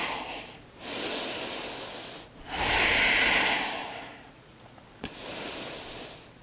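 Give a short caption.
A person's slow, deep breathing while holding a yoga pose.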